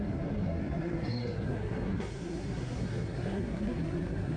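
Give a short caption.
Scania K280UB bus's 9.3-litre five-cylinder Scania DC9 diesel engine running under way, heard from inside the bus, with its pitch rising and falling as the bus accelerates and slows. A few short high beeps sound around a quarter and half way through.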